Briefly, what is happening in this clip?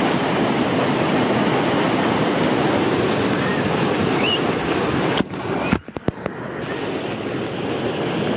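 Whitewater rushing and churning in the rapids of a wild-water slide channel, a loud steady rush.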